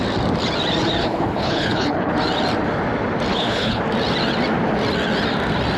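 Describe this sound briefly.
Steady wind noise and choppy water slapping against a small boat's hull, with a faint low hum underneath that swells now and then.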